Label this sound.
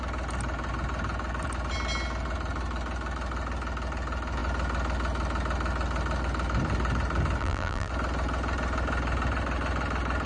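tractor engine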